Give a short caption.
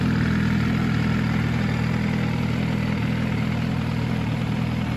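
MV Agusta Brutale Rush 1000's 998 cc inline-four engine idling steadily.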